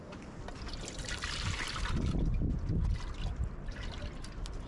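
Water being poured from a cooking pot, trickling and splashing, with a few low thumps about two seconds in.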